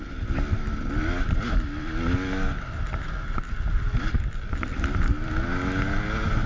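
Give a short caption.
KTM 300 EXC two-stroke enduro motorcycle engine revving up and down over and over as the bike is ridden hard on a rough trail, with heavy wind and bump noise on the bike-mounted camera.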